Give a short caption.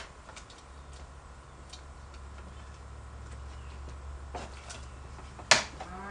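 Scattered light plastic clicks and taps from small parts being handled on a truck instrument cluster as bulb sockets are worked into it, over a steady low hum.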